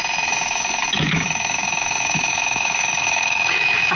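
Mechanical alarm clock bell ringing continuously, a rapid rattle of the hammer on the bell, with a brief knock about a second in.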